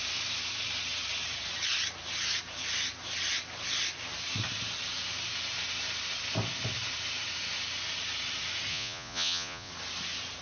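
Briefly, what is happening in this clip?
A steady hiss under repeated short, sharp rubbing strokes in quick groups of two to five, as a fur coat is handled and rubbed by hand.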